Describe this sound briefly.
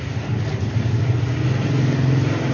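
A steady low hum.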